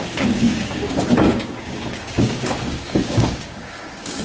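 Scattered knocks and shuffling of people settling at classroom desks and chairs, with a few murmured words.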